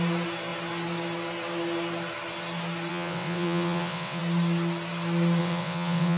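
Electric random orbital sander running on a bare wooden desktop: a steady motor hum over the hiss of the abrasive pad on the wood. Its loudness swells and dips about once a second as it is pushed back and forth across the board.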